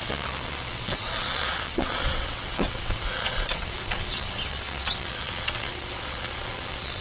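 A few sharp knocks and clicks about a second apart as a front door is unlocked and opened. A small bird chirps a few times just after them.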